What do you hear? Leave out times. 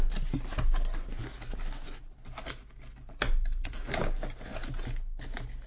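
A small cardboard box of light bulbs being handled and opened by hand: flaps pulled open, with irregular rustling, scraping and sharp clicks of the paperboard and a few louder knocks.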